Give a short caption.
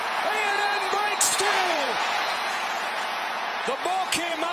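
Large stadium crowd cheering loudly and steadily, with shouts and whoops over the top, as a quarterback's run is ruled a touchdown.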